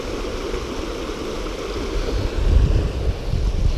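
Wind buffeting the camera microphone, with a stronger gust past the middle, over the steady rush of river water pouring through a channel beside a concrete weir.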